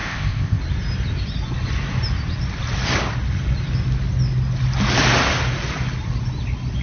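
Small waves washing gently onto a sandy beach, swelling and fading three times a few seconds apart, over a steady low rumble.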